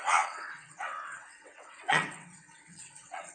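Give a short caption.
Animal calls in about eight short bouts, spread irregularly, over a faint steady high-pitched whine.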